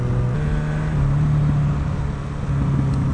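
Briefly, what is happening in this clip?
Yamaha motorcycle engine heard from the bike while riding.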